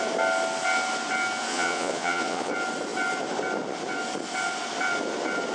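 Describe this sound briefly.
Keisei 3700 series electric train standing at the platform, with a steady high-pitched tone over a rumbling hum.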